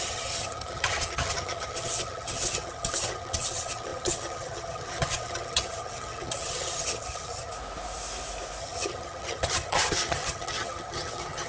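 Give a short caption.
Wallpapering brush stroking a pasted paper backscene onto a wall: faint, repeated swishes of bristles over paper, with a few light knocks.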